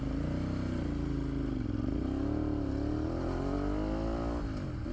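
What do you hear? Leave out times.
Motorcycle engine on the move, heard from the rider's seat.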